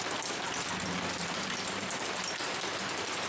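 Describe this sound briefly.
Steady rain: a dense, even patter of many small drop hits that runs on without a break.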